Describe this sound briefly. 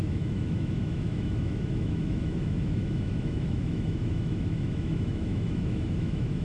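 Steady in-flight cabin noise of a Boeing 737-800 heard from a window seat over the wing: the low rumble of its jet engines and airflow.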